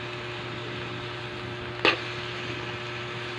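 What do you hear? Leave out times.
Diced patola (ridged gourd) being stirred in a wok as it fries.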